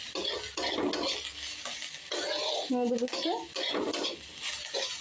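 A metal spatula stirring and scraping sliced onions and green chillies around a metal kadai in repeated strokes, over a steady sizzle of the vegetables frying in hot mustard oil.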